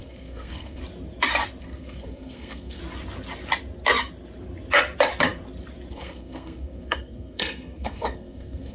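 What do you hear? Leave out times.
Metal chopsticks clinking and knocking against the sides of a pot as instant noodles are tossed in bibimmyeon sauce.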